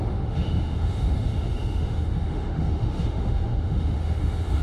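Wuppertal Schwebebahn suspension railway car running along its overhead rail, heard from inside the cabin: a steady rumble of the wheels on the rail with a faint high whine above it.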